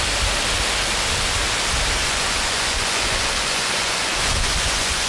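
Flowing water of a rocky stream, a steady dense rushing hiss. Low irregular thumps join it in the last second or so.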